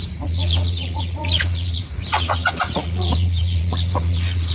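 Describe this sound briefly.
Hens clucking.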